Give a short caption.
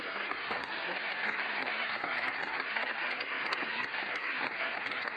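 A large audience applauding.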